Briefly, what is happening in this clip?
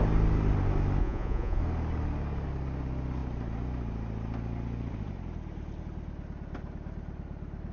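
BMW R18's 1802 cc boxer twin accelerating hard.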